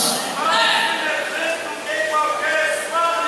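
A man's loud voice echoing away in a large hall, then faint voices speaking with a rising and falling pitch, quieter than the preaching.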